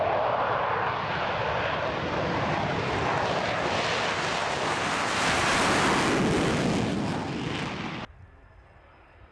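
McDonnell Douglas F-4 Phantom II's twin J79 turbojets roaring at high power on the take-off run. The roar swells around five and a half seconds in, then cuts off abruptly about seven and a half seconds in, leaving only a faint background.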